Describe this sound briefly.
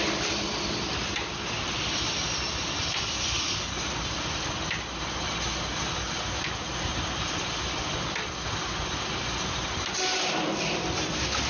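Steam-engine-driven circular sawmill running.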